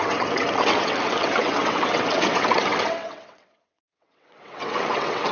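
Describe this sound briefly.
Water trickling and splashing steadily in a nativity scene's small artificial stream, with many small clicks on top.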